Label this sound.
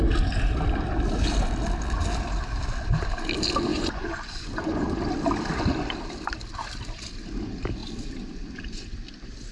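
water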